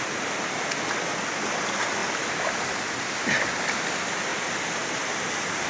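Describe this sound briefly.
Steady rush of a small waterfall's cascades pouring over rock into a pool, with a few brief faint sharper sounds over it.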